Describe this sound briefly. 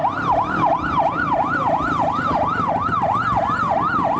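A siren yelping without letup.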